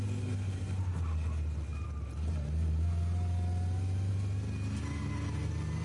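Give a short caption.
Lada 2107 with a 2.0-litre Fiat engine heard from inside the cabin while lapping a circuit.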